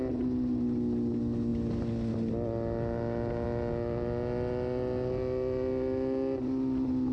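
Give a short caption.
Small sport motorcycle's engine running hard through an aftermarket exhaust while being ridden: a sustained high note that rises and falls with the throttle and dips sharply a few times, as at gear changes.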